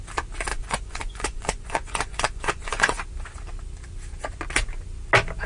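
Tarot deck being shuffled by hand: a quick, even run of card clicks, about five a second, thinning out in the last seconds, with two sharper snaps near the end.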